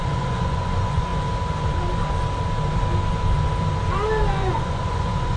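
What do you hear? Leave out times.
Frankfurt Airport SkyLine people-mover train running on its elevated guideway.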